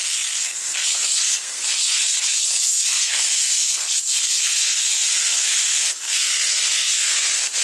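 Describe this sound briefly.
Garden-hose pressure-washer wand spraying a jet of water onto a wooden chicken roost: a loud, steady hiss with a few brief dips as the spray moves over the wood.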